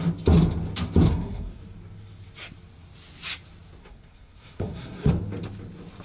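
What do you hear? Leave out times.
A Maytag washing machine being shoved across the floor.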